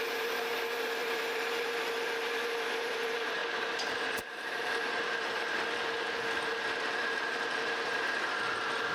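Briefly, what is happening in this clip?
Monarch metal lathe running steadily with a whine from its drive, while a threading bar takes an internal threading pass in the spinning workpiece.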